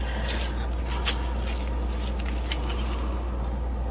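Steady low hum of room background, with a few faint scattered ticks and a small tap about a second in.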